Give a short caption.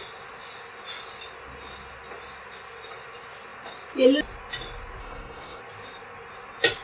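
Boiled chickpeas sizzling in hot oil in a nonstick frying pan while a wooden spatula stirs them. Scattered taps and scrapes of the spatula against the pan are heard.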